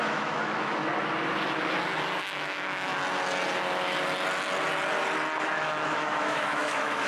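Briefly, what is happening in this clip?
Four-cylinder stock cars racing on a short oval track, their engines running hard, with engine pitch rising and falling as cars go past.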